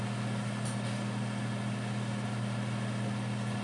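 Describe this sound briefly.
Over-the-range microwave oven running, a steady low hum with a few faint ticks.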